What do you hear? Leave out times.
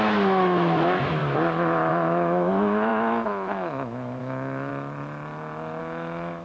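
Peugeot 205 rally car's engine revving hard as it goes by, its pitch climbing and dipping.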